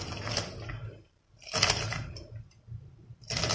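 Handfuls of soaked basmati rice being scooped by hand and dropped into the pot, the wet grains rustling and pattering in three short bouts with brief pauses between.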